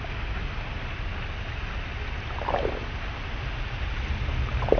Kanaleneiland, Utrecht, The Netherlands - hydro ARK/MWK
hydrophones and stereo mic
June 2014